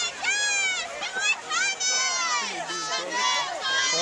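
Spectators shouting and cheering: several high-pitched voices yell in long calls that rise and fall, loud and close.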